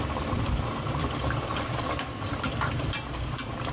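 Pot of laing (taro leaves in coconut milk) simmering: a steady low rumble under the bubbling, with a handful of short sharp clicks as a metal spatula moves in the stainless steel pot.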